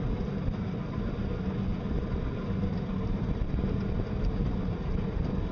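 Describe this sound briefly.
Small electric-powered boat under way: a steady rush of wind and water, with a faint even hum from its battery- and solar-driven motor.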